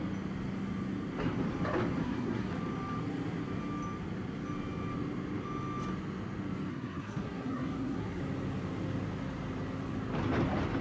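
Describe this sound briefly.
Caterpillar 330F hydraulic excavator's diesel engine running under load as its demolition grapple tears into a brick wall, with several crashes of falling masonry.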